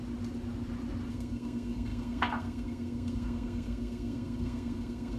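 Steady electric hum of a running kitchen appliance, with one short noise about two and a half seconds in.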